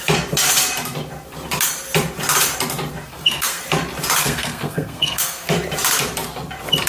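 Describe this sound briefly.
Lever-operated band saw blade setting machine (AST-RWN) at work, its mechanism giving a fast, continuous series of metallic clicks and clanks as the handle is stroked and the blade is set two teeth at a time and indexed along.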